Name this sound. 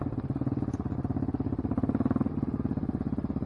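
ATV engine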